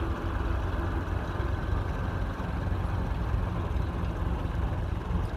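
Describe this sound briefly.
1959 McCormick International Harvester B275's 2.3-litre four-cylinder diesel engine running steadily under load while pulling a plough through the soil, slowly growing louder.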